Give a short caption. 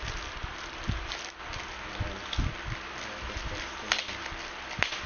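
Clear plastic bag crinkling as it is handled and pulled open, with scattered sharp crackles and a few dull bumps.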